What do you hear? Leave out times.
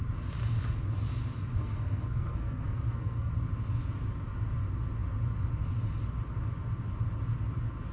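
Steady low rumble with a faint hum underneath.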